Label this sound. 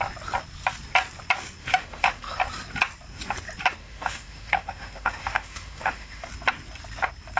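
water buffalo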